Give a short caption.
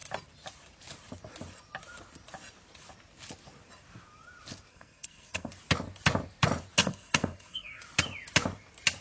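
A cleaver chops long beans on a thick wooden chopping block, making rapid knocks.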